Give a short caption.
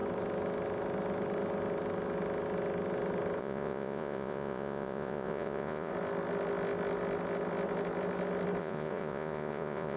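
A steady mechanical hum made of several held tones over a low noise.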